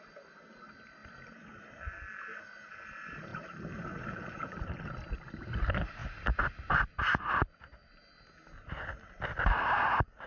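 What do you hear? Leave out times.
Underwater sound heard through a camera housing: a diver's exhaled air gurgling and bubbling in long surges that rise and fade.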